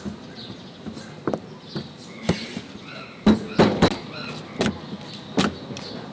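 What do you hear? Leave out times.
Oiled paratha dough being slapped and thrown down onto a flat steel cooking surface to stretch it thin.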